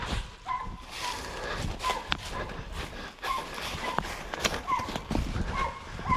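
Hunting dogs barking in the distance: a steady run of short barks, a little under two a second, over a low rumble of noise.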